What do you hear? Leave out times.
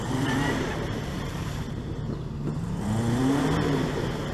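A Suzuki 4x4's small petrol engine working through a mud-filled trench, revs rising and falling under load.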